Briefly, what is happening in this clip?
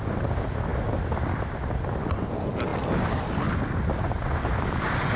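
Wind buffeting the microphone of a pole-mounted camera on a flying tandem paraglider: a steady, loud low rumble with a few stronger gusts.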